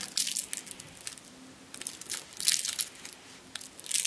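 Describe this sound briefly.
Silvery foil candy wrapper crinkling and crackling as fingers fold and pinch it tightly, in irregular bursts with short pauses.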